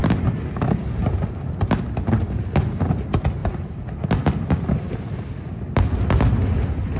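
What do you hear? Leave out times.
Fireworks display going off.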